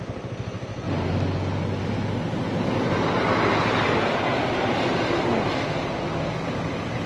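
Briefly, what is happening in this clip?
Motorcycle engine running on the road.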